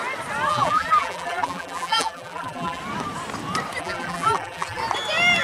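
Overlapping shouted calls from young players and adults on the sideline during a youth soccer match, rising and falling throughout but with no clear words.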